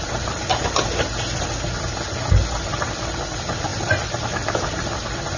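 Pans of pasta boiling hard on a gas stove: a steady bubbling hiss, with a few light clicks and one dull knock about two seconds in.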